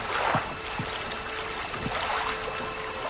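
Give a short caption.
Water lapping and sloshing against the hull of a wooden fishing boat in soft swells, with faint low knocks.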